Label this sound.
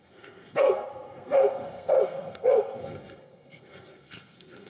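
dog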